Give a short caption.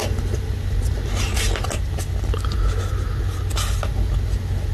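Warhammer Underworlds game cards being leafed through by hand: soft rustling of stiff card sliding over card, with a sharp little click now and then as a card snaps free, over a low steady hum.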